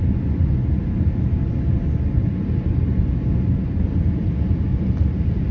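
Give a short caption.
Boeing 787-8 Dreamliner on its takeoff roll, heard inside the economy cabin by a window over the wing.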